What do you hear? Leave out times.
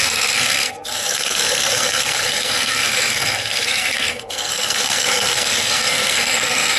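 A turning tool cutting into a spinning wooden blank on a wood lathe: a steady rasping scrape as shavings peel off.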